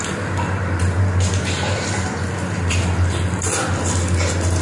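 Close-miked wet chewing and lip-smacking while eating braised chicken adobo off the bone, with several moist smacks over a steady low hum.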